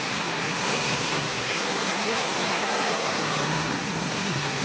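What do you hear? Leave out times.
Several demolition derby cars' engines running and revving at once, their pitches wandering up and down over a dense, steady din.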